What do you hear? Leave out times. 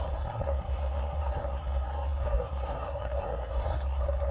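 Steady low rumble with a droning hum from a bicycle ride as heard through a camera mounted on the handlebars of a road bike climbing a paved road: road vibration and buffeting on the mic, with a few faint clicks.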